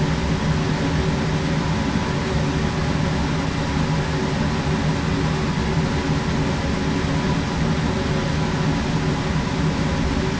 the ahja river resonating inside a wooden grain chute in a ruined mill on the old post road in põlvamaa, estonia. WLD, world listening day